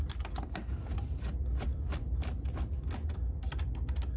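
Hex key turning in button-head screws as they are loosened: a run of small, irregular metal clicks, a few a second and one sharper about three-quarters of a second in, over a low steady hum.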